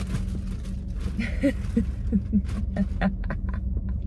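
Packaging rustling and crinkling as the onesies are unwrapped and handled, over a steady low hum, with a run of short squeaky sounds from about one and a half seconds in.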